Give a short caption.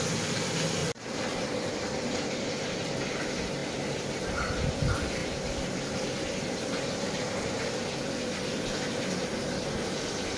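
Pomfret fish pieces sizzling steadily as they fry in hot oil in a steel kadai.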